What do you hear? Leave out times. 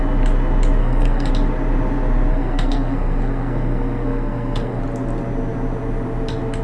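Scattered clicks of a computer mouse and keyboard over a steady low hum.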